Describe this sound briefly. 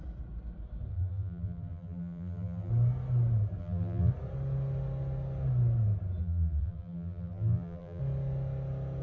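Chevrolet Cruze 2.0 four-cylinder turbo engine idling steadily.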